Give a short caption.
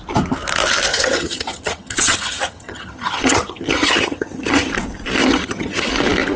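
Crisp unripe green plums being bitten and chewed by two people close to the microphone.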